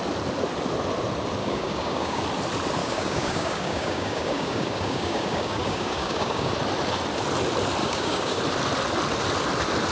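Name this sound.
creek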